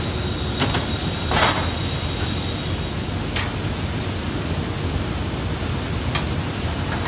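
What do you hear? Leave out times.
Gypsum board production line machinery and roller conveyors running with a steady hum.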